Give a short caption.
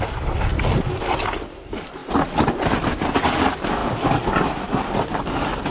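Mountain bike riding fast down a rough, rocky trail: tyres crunching over rock and loose gravel, with the bike's chain and suspension clattering over the bumps and wind buffeting the camera microphone.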